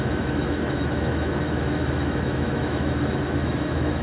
Sound effects > Other mechanisms, engines, machines
Vending Machines in Hotel
Droning buzz of vending machines in a hotel vending area. Recorded in Cleveland, Ohio.
buzz, hotel, machine, mechanical, motor, vending